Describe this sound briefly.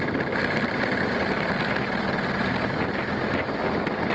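Steady wind rushing over the microphone of a camera on a moving motorcycle, with a low engine hum coming and going underneath.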